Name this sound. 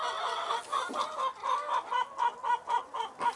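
chicken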